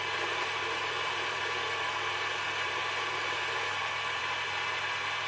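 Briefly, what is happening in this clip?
Sherline bench lathe running steadily with a constant motor whine and hum while turning a hard steel bar with a carbide tool.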